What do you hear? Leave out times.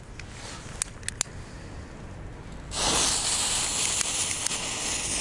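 Small cone fountain fireworks (Vegas Vulcanus) hissing steadily as they spray sparks.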